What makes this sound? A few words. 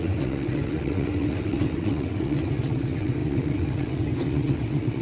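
train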